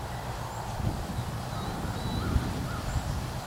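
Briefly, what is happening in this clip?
Outdoor ambience: a steady low hum with a few faint, brief bird calls over it.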